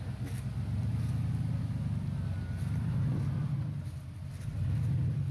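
Rock buggy engine running under load as the buggy crawls up a steep rock ledge, a deep steady rumble that swells twice, past the middle and near the end.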